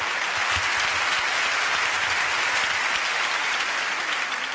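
A large audience applauding, dense and steady, beginning to die away near the end.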